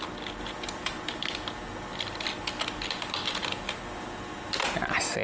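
Computer keyboard being typed on: faint, irregular runs of key clicks as a file name is entered.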